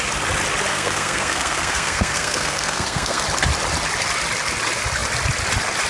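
Steady trickling and splashing of shallow muddy water as a man wades and feels for fish by hand in a drained pond, with a couple of dull low thumps about two seconds in and again a little later.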